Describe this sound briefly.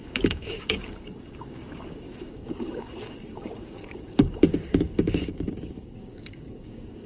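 Knocks and clatter of fishing gear being handled against a plastic kayak.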